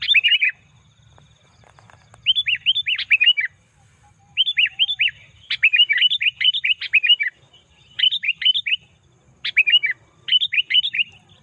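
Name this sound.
bulbul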